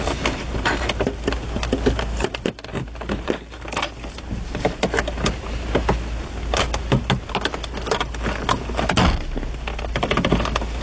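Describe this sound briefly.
Steel pliers clicking, scraping and rattling against the plastic trim and metal chassis of a car stereo as the unit is pried and pulled out of the dashboard. The irregular clicking runs on and off.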